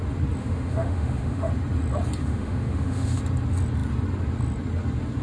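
Pot of water at a rolling boil on the stove: a steady low rumble with a few faint bubbling pops.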